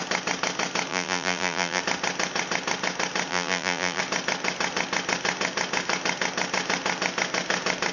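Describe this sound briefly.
Model two-cylinder four-stroke engine, a stylized early John Deere tractor engine with a 3/4-inch bore, running on compressed air: a rapid, even beat of exhaust puffs at a steady speed.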